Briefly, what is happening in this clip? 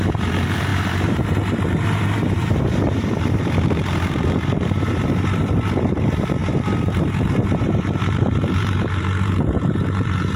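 Diesel tractor engine running steadily under load as the tractor tills a field.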